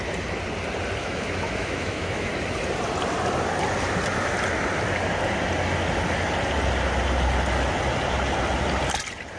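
Creek current rushing and splashing around a hand holding a brown trout in the water, close to the microphone. The noise drops suddenly to a quieter level near the end.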